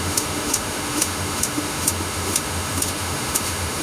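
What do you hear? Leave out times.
Kitchen knife cutting a zucchini into rounds on a plastic cutting board.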